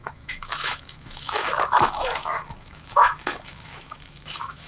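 A sealed trading-card box being opened by hand: its wrap and packaging torn and crinkled in irregular rustling strokes, with a sharp snap about two seconds in.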